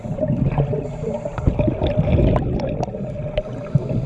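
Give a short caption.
Scuba regulator breathing recorded underwater: irregular bubbling and gurgling of exhaled air, over a low rumble and a steady hum.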